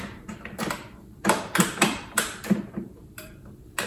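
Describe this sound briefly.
The removable door of a Deluxe air fryer oven being worked back onto its hinges: irregular clicks, knocks and rattles of the door and its latch levers, in a series of short bursts.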